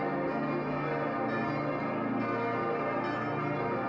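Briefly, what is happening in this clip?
The full peal of the Herrenberg Stiftskirche: twenty swinging church bells ringing together at the same time, in a dense, unbroken wash of overlapping strokes at a steady loudness.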